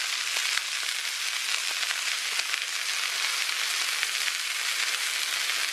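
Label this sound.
frying meat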